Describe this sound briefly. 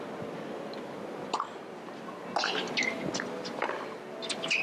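A tennis serve and rally on a hard court: several sharp racket-on-ball strikes.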